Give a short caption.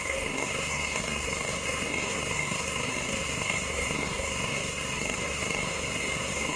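Electric suction machine's twin-head pump running steadily, with a fast regular pulsing under a steady whine.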